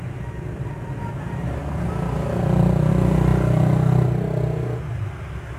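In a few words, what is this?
traffic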